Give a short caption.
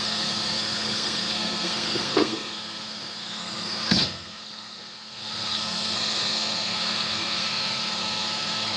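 Powerful vacuum cleaner switching on.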